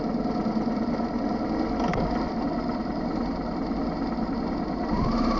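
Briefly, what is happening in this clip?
Motorcycle engine running at idle.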